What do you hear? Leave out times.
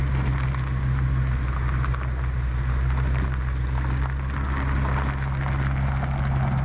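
A vehicle engine running at a steady pitch, with tyres crackling over a gravel drive as it rolls slowly.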